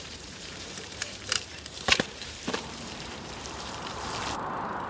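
Steady splashing of a small fountain's water jets, with a few sharp clicks in the middle, the loudest about two seconds in. The splashing cuts off abruptly near the end, as the sound of an approaching vehicle swells.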